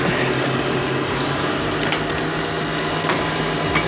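A few light clicks and knocks as a stand mixer's steel bowl is handled and fitted, over a steady low hum.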